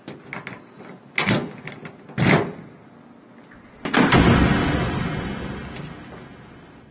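Small metallic clicks and scrapes of a wire pick worked in a metal locker's lock, with two louder clacks about one and two seconds in. Near the middle comes a loud sudden clunk that dies away slowly over about three seconds.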